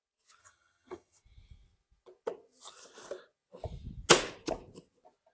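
Scattered plastic clicks, knocks and rustles as a pleated paper air filter is pressed into a lawn mower engine's plastic air cleaner housing and the cover is fitted over it, with a sharp click about four seconds in as the cover goes on.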